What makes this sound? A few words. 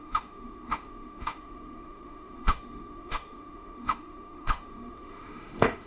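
DC motor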